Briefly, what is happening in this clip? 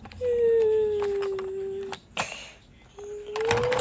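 A child humming a long engine-like drone for a toy garbage truck.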